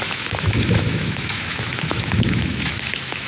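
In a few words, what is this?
water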